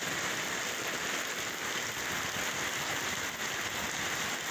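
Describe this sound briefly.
Heavy rain pouring down, a steady, even hiss with no letup.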